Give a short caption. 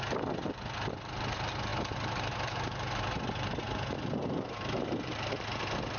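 A 1954 Farmall Super M-TA tractor's four-cylinder engine starting.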